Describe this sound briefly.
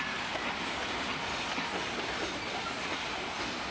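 Long freight train of gondola cars rolling steadily past, its wheels running on the rails.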